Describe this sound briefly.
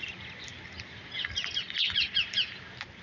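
Rose-ringed parakeets and house sparrows feeding on scattered rice: steady, quick bird chirping with many short sharp clicks of beaks pecking grains off the concrete.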